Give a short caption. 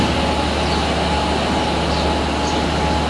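Electric locomotive standing at the platform, its machinery running with a steady low hum and a constant high whine.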